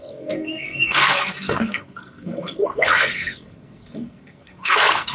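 Water splashing and sloshing in repeated bursts, about every two seconds, as a hand-turned Wirtz spiral pump (a coil of clear hose on a bicycle wheel) turns slowly in its water tub.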